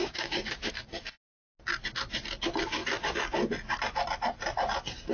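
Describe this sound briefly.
Hand scissors snipping through a sheet of paper, cutting out a traced shape.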